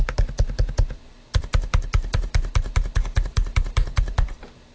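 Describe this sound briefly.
Rapid typing on a GAS67 mechanical keyboard modded to be quiet, with Gazzew Bobagum silent switches, o-ringed Timeless Violet PBT keycaps, cork tiles and an IXPE switch sheet: muted, low keystrokes.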